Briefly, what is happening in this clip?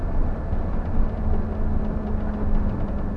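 Scania tour bus heard from the driver's cab while driving slowly: a steady low engine rumble with road noise, and a couple of faint brief ticks.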